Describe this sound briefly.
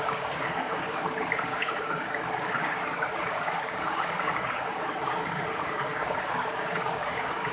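Shallow mountain stream running over rocks and small cascades: a steady rush of water with gurgling and splashing, unchanging throughout.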